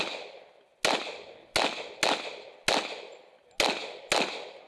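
Seven shots from a Springfield TRP 1911 pistol, fired at an uneven pace with some in quick pairs about half a second apart, each trailing off in a short echo.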